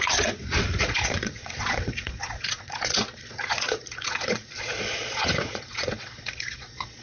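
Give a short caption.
A dog crunching and chewing a piece of dried beef lung treat.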